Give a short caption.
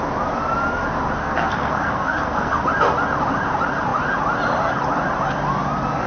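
Emergency-vehicle siren: a slow rising wail.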